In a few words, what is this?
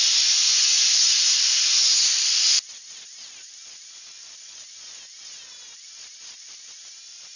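hiss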